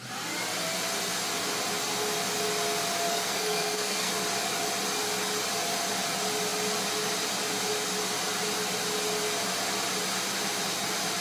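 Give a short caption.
Ridgid wet/dry shop vacuum running steadily, its hose worked over a dog's coat.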